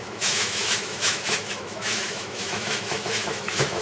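Aluminium foil crinkling and crackling irregularly as hands press and tuck it down over a metal baking tray.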